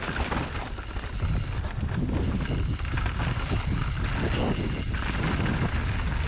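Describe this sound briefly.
Wind rushing loudly over the helmet or chest camera's microphone as an enduro mountain bike descends a rough dirt trail at speed. Tyres crunch over dirt and stones, and the bike knocks and rattles steadily over the rocks.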